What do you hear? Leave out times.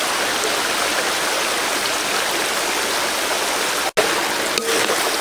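Steady rush of a shallow river flowing over stones.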